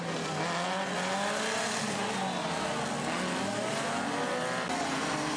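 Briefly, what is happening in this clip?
Banger race cars' engines revving up and down as wrecked cars push against each other.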